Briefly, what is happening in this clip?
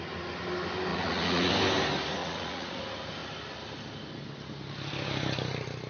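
Motor vehicles passing on a nearby road. Engine and tyre noise swells and fades several times.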